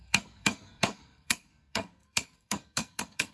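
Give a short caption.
Knife or cleaver chopping on a wooden cutting board.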